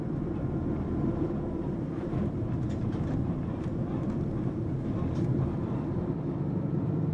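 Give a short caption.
Mitsubishi Fuso PA-MK25FJ route bus heard from inside the cabin while driving: its diesel engine runs steadily under road noise.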